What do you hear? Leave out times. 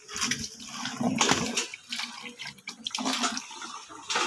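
Water from a hose splashing into a plastic bucket, coming and going in uneven surges.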